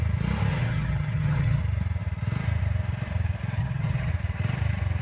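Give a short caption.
Hero Splendor motorcycle's single-cylinder exhaust heard close at the silencer tip, the engine running steadily with a few brief louder swells.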